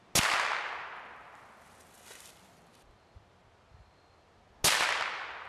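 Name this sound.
rifle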